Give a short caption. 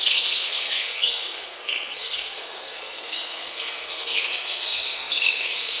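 Several songbirds singing over one another.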